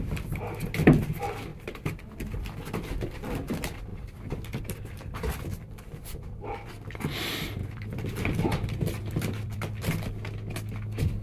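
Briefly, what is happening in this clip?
Three-week-old Goldador puppies moving about in a plastic whelping pool, their claws tapping and scrabbling on the plastic floor and blankets in many small irregular clicks, over a steady low hum.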